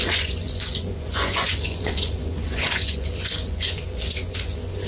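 Hands rubbing salt and pepper into raw chicken strips on a wooden cutting board: faint, irregular soft wet squishing and patting.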